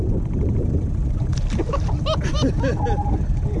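Wind buffeting the microphone, a steady low rumble with no letup.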